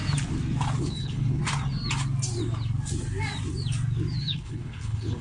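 Outdoor ambience: scattered short, high bird chirps over a steady low hum, with a few light clicks.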